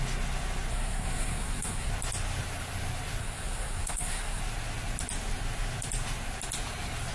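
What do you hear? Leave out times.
Clicking at a computer while wiring a schematic.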